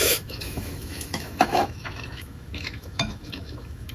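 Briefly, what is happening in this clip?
Close-miked eating of instant ramyeon noodles and a chicken-mayo rice bowl.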